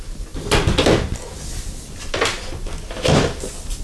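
Ultimaker S5 3D printer being lowered and set onto the Ultimaker Material Station beneath it: a few knocks and clunks, with a sharp, loud one about three seconds in as it comes to rest.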